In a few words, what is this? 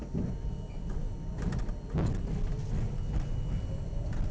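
subway train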